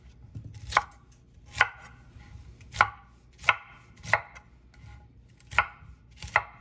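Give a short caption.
Chef's knife cutting a head of cauliflower on a wooden cutting board: a series of sharp knocks as the blade meets the board.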